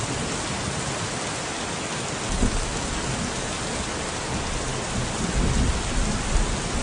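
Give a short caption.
Steady heavy rain with thunder.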